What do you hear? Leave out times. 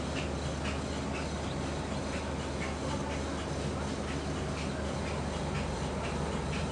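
Egg incubator running with a steady hum from its fan and motor, and many short high peeps from hatchlings over it.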